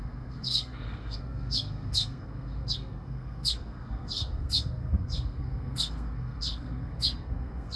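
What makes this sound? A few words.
sparrow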